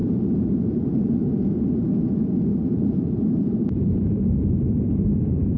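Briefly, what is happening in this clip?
Boeing 737 cabin noise: the jet engines and rushing air running steadily and loud, heard from a window seat inside the airliner.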